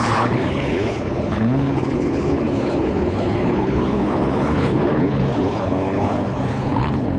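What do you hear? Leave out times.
Sidecar motocross outfits' engines running hard as two outfits race past close together, the pitch rising and falling with the throttle and gear changes.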